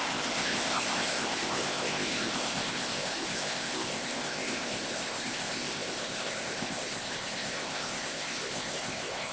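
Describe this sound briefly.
Waterfall's falling water making a loud, steady, unchanging rush.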